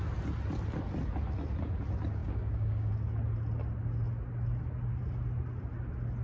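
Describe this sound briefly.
Cars driving over the crossing.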